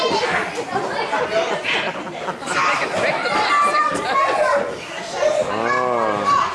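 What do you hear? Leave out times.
A group of young children chattering and calling out over one another.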